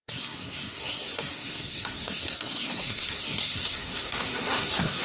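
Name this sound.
bird flock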